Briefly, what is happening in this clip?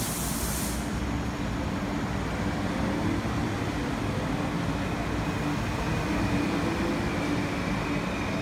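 MTR East Rail Line MLR electric train pulling out of the platform: a steady loud rumble of wheels and running gear, with faint motor tones rising slowly as it gathers speed.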